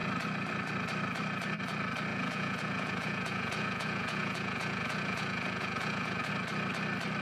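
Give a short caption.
1974 Husqvarna WR 400's single-cylinder two-stroke engine being kick-started.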